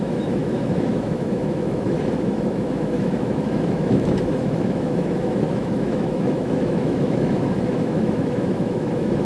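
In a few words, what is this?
car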